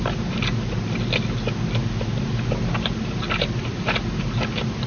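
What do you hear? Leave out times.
A person chewing a mouthful of bacon cheeseburger close to the microphone: soft, irregular mouth clicks and smacks over a low steady hum.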